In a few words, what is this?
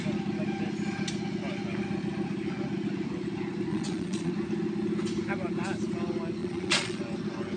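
tractor engine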